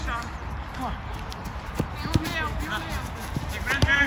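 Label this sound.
football match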